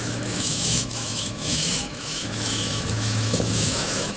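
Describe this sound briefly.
Kitchen knife sawing back and forth through a half-thawed roast beef on a wooden cutting board: a long run of quick rasping strokes as the blade cuts thin slices through the firm, partly frozen meat.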